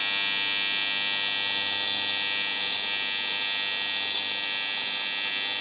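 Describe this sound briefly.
TIG welding arc on aluminium, with the steady electric buzz of AC welding.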